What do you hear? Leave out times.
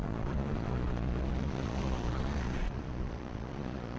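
Surf breaking on a sandy beach, with wind buffeting the microphone.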